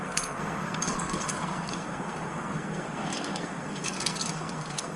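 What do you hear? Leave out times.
Metal climbing gear, carabiners and quickdraws, clinking and jingling in scattered light bursts as a sport climb gets under way.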